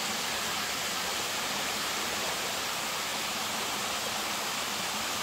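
Mountain stream and waterfall rushing steadily after rain, an even unbroken wash of water noise.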